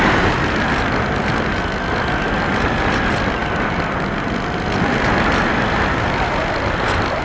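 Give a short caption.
Bixler 3 RC plane's electric pusher motor and propeller whining, heard from the onboard camera.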